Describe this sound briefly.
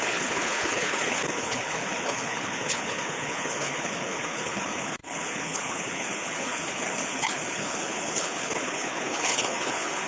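Steady rushing of flowing river water, with a few faint clicks of kitchen utensils now and then.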